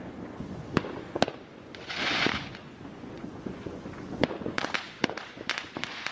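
Aerial fireworks going off: scattered sharp bangs, then a quick cluster of reports over the last two and a half seconds, with a short hiss about two seconds in.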